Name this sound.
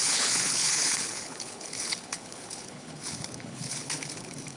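soil corer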